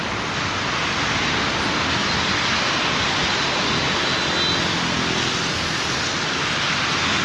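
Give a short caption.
Road traffic on a busy multi-lane boulevard: a steady hiss of tyres and engines from passing cars.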